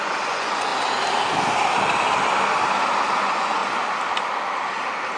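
Road traffic going by, a steady rushing noise that swells a little through the middle as a vehicle passes.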